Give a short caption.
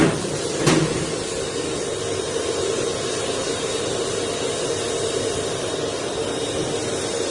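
Electric paint spray gun running steadily, spraying cooking oil onto a smoker's grates and chamber to season them. Its steady hiss runs throughout.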